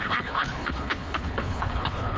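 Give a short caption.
A GMC pickup truck's engine idling close by, its low rumble building steadily.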